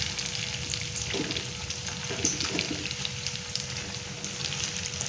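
Battered banana fritters sizzling and crackling in hot oil in a wok, with a metal spatula stirring and turning them.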